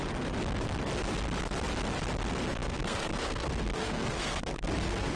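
Arrow steel looping roller coaster train running along its track at speed, heard through loud, steady wind rushing over a front-seat rider's microphone.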